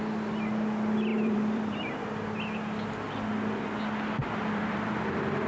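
Steady hum of a distant engine, swelling slightly and easing off, with a few faint bird chirps in the first half. A single sharp click about four seconds in.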